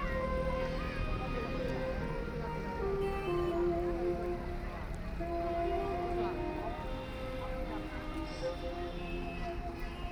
At the junction, Traffic Sound, Saxophones, Merchandising voice, Binaural recording, Zoom H6+ Soundman OKM II
Shanghai, China, 23 November 2013, 11:28